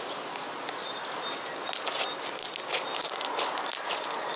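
Homemade glue slime squeezed and kneaded in the hands, making a run of sharp wet clicks and pops from about two seconds in, over a faint steady hiss.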